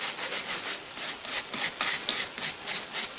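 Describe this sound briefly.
A brush scrubbing back and forth over a freshly carved wooden relief, sweeping sawdust out of the carving.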